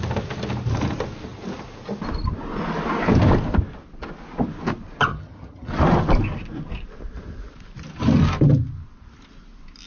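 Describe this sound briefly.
A small rowboat's hull scraping and grinding over dirt as it is dragged in several pulls, with scattered knocks and thunks against the hull.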